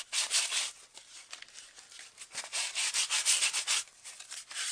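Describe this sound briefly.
Sandpaper rubbed by hand around the inner curved edge of a glued-up wooden casting pattern, in spells of quick back-and-forth strokes with short pauses between them.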